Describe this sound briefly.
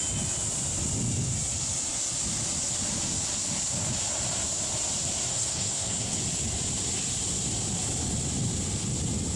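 Icelandair Boeing 757's twin jet engines whining at taxi power as the airliner rolls past.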